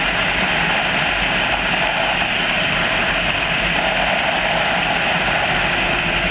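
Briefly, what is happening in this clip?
A vehicle driving at speed along a highway, heard mostly as a steady rush of wind and tyre noise on a low front-mounted action camera.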